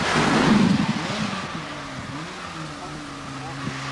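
A car going by at speed: a rush of engine and road noise swells in the first second, then the engine settles into a steady drone whose pitch wavers slightly.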